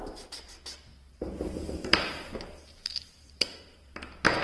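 Light handling sounds on a desk: a short scraping rub about one and a half seconds in, then a few sharp clicks and knocks spaced about a second apart, as a felt-tip marker and paper are handled.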